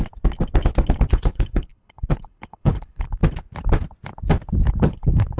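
Rapid, irregular, loud clicks and knocks right at the microphone, about ten a second, with a short lull about two seconds in: contact or handling noise on the webcam's microphone.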